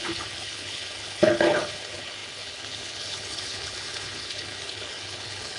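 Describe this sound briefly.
Chicken pieces frying in a thick onion masala, sizzling steadily while a metal slotted spatula stirs them in a stainless steel pot. A few sharp knocks of the spatula on the pot.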